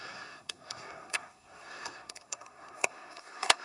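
Scattered sharp clicks and rustling from a shotgun and camera being handled, the loudest click about three and a half seconds in, with breathing between.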